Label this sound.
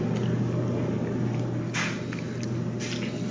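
tableware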